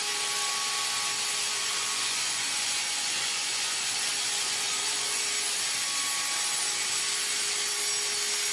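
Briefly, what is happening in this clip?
WRAVOR WRC 1000 horizontal band sawmill sawing a squared timber: a steady, loud cutting noise with a constant whine.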